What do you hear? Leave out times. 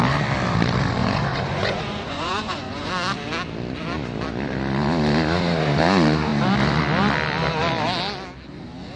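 Off-road dirt-bike engines racing on a cross-country track, revving up and dropping back again and again. At times more than one bike is heard at once.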